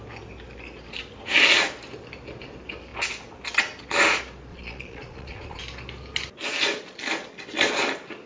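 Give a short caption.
Slurping ramen noodles and broth from a large ceramic bowl: several loud slurps, with chopsticks and a metal spoon clinking against the bowl between them.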